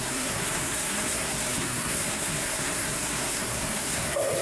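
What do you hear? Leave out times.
Small waterfall cascading over rocks into a foaming pool, a steady rush of falling and splashing water.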